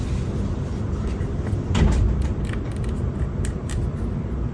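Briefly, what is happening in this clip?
Light clicks and knocks from a Sony A7R V camera body being handled and turned over.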